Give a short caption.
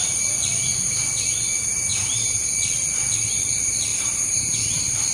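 Steady chorus of insects such as crickets, several continuous high-pitched tones layered together.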